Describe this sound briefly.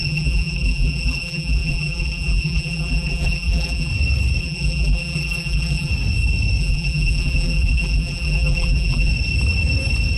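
Steady high-pitched droning of insects, one unbroken tone that holds level, over a low rumble.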